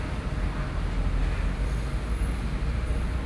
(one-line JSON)
{"title": "Zhongzheng Rd., Hualien City - in the street", "date": "2013-11-05 14:53:00", "description": "Being ready to start business and shopping street cleaning, Binaural recordings, Sony PCM D50 + Soundman OKM II", "latitude": "23.98", "longitude": "121.61", "altitude": "12", "timezone": "Asia/Taipei"}